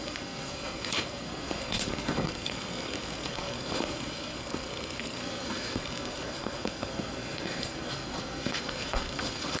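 Light, scattered clicks and knocks from hands handling a plastic water bottle and its cap, about ten in all, the sharpest about a second in, over a steady low hiss.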